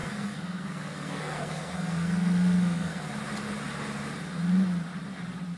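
Small 4x4 off-road truck's engine revving in surges under load as it climbs a muddy rock ledge. It is loudest about two and a half seconds in and again briefly near five seconds.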